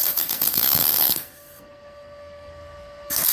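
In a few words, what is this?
MIG welder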